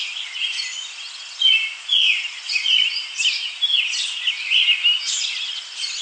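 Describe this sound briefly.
Wild songbirds chirping and singing in quick, repeated phrases, several at once, over a faint hiss.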